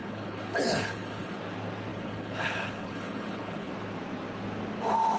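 A man breathing out hard after a set of leg lifts: a heavy exhale with a soft thump about a second in, a faint one midway, and a louder, more voiced one near the end, over a steady low hum.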